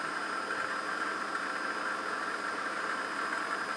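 Drilling machine running steadily with an even hum and whine while its bit shaves a slit through an aluminium body.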